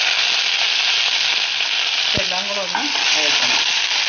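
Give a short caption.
Ginger, green chillies and curry leaves sizzling in hot oil in a saucepan.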